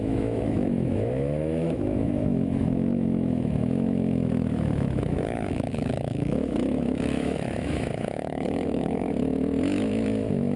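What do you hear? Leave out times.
Motocross bike engine revving hard under race riding, its pitch climbing and dropping repeatedly as the rider accelerates, shifts and rolls off the throttle, with a rough dirt-and-wind clatter underneath.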